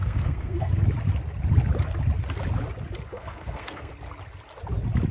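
Wind buffeting the microphone as a low, uneven rumble that eases briefly about four seconds in, with faint lapping of lake water against the shore rocks.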